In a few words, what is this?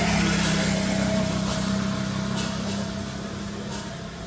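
vehicle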